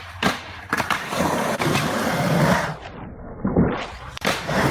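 Skateboard wheels rolling on concrete, broken by about five sharp clacks of the board striking the concrete, two in the first second and two more near the end.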